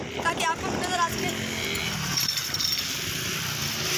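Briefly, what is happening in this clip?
Steady rumble of street traffic and moving air heard from a bicycle ridden through town.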